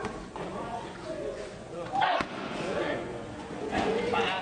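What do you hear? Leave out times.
Strikes landing on handheld Muay Thai pads.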